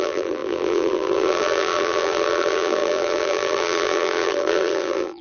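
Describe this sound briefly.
A steam locomotive's whistle blowing one long blast.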